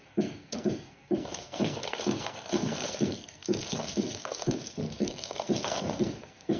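Slate pencils clattering and rattling against each other as hands stir through a box of them. A regular low pulse comes about twice a second underneath.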